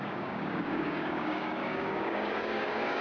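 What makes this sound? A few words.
race cars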